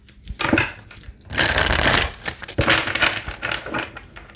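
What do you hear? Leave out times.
A deck of cards being shuffled by hand: irregular bursts of rustling and riffling with short pauses between them.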